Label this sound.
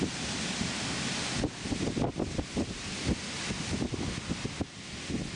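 wind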